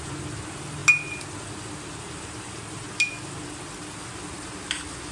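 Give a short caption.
Light kitchenware clinks: about six sharp taps with a brief ring.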